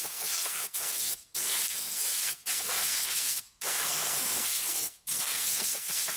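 Compressed-air blow gun blasting air in repeated bursts of about a second each, with brief breaks between them, blowing sanding dust off a leather car seat keyed with 500-grit paper before it is degreased and painted.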